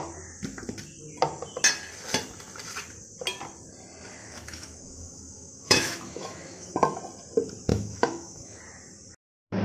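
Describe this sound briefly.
Cut vegetables being picked up off a stainless steel plate by hand: scattered clinks and knocks of the steel plate, over a steady high hiss.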